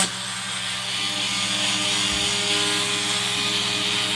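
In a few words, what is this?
rotary tool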